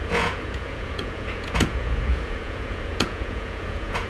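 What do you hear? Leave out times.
Light clicks and taps of a small screwdriver and screw being worked into a laptop's metal and plastic frame, coming at irregular intervals, over a faint steady hiss.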